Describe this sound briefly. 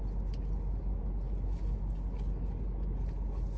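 Steady low hum of a car heard from inside the cabin while it stands still, with a few faint soft clicks over it.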